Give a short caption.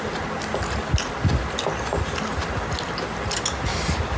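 Mouth sounds of someone chewing mouthfuls of mutton biryani.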